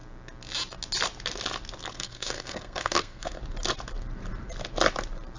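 Foil Weiss Schwarz booster pack being torn open and crinkled in the hands: a faint string of irregular tearing and crinkling noises.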